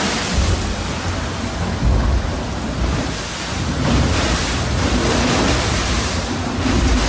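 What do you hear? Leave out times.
IMOCA racing yacht rushing through heavy seas at about 17 knots in 29 knots of wind.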